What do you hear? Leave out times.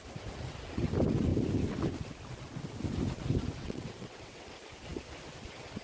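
Wind buffeting the microphone.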